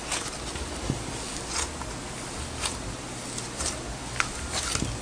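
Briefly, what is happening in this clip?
Hands squishing, folding and pressing a pink icy cloud hybrid slime, giving scattered soft crackles and clicks.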